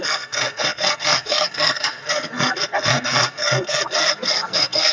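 Wood lathe turning a spindle while a hand-held turning tool scrapes and cuts into the spinning wood, in rhythmic strokes about five a second over the machine's steady tone.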